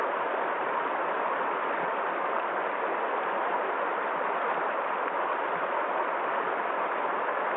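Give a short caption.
Shallow, rocky river running in rapids over stones: a steady, even rush of water.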